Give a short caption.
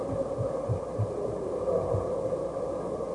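Muffled underwater sound of a swimming pool picked up by a submerged camera.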